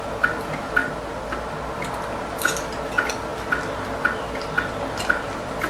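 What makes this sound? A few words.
pliers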